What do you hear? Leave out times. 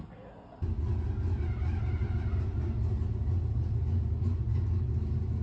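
An engine running steadily and loudly, most likely the dirt modified race car's engine.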